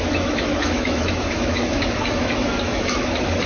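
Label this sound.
room tone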